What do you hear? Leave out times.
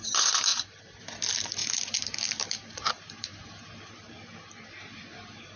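Small metal coin charms clattering and clinking as a handful is let fall and handled.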